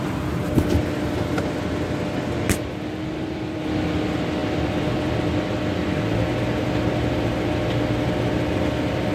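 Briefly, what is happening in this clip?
Chevy Cruze running, heard inside the cabin as a steady mechanical hum of engine and ventilation fan.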